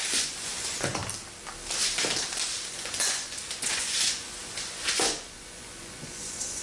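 A handful of short, irregular scrapes and knocks from a marker working against a whiteboard, with light handling noise in between.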